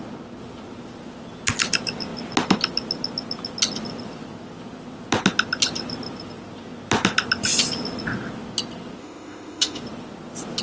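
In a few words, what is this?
computer mouse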